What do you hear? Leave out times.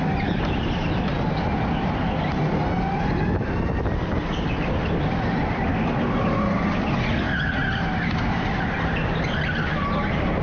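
Electric go-kart running at speed, heard from on board: a steady rumble with the tyres squealing and skidding through the turns.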